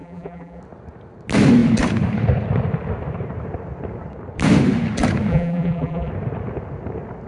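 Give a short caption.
4-inch salute canister shells fired one after another, six in all. Each one goes with a thump from the mortar tube.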